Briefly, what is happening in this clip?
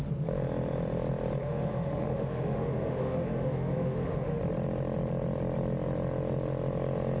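Vespa Extreme scooter's single-cylinder two-stroke engine running under way, its pitch rising and falling as the throttle changes, through an exhaust that the owner finds choked and restrictive.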